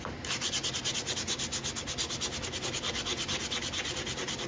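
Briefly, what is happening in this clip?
Hand-sanding a carved mahogany knife handle with a folded piece of sandpaper.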